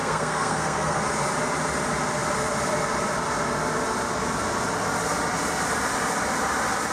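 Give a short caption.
Scania P94GB diesel sweep-suction truck driving slowly with its sweeper brushes down, giving a loud, steady mechanical running noise over a constant low hum.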